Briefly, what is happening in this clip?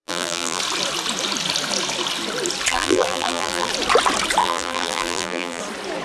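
Steadily running, trickling water of a bathing pool.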